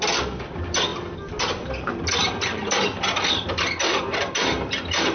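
A run of sharp clicks or knocks, about two a second, fairly regular throughout.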